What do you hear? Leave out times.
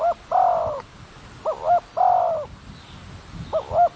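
Spotted dove (tekukur) cooing.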